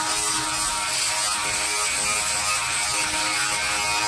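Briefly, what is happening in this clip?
Philips BodyGroom 7000 body groomer running with its foil shaver head worked over chest hair: a steady electric motor hum with a buzzy hiss of cutting on top.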